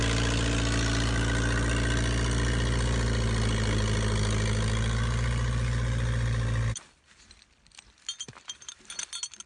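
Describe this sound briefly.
A steel log chain clinks and rattles as it is wrapped around a log.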